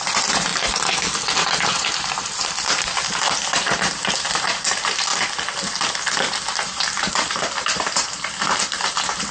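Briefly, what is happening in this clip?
Small fish frying in hot oil in a pan: a steady sizzle with dense, irregular crackling pops.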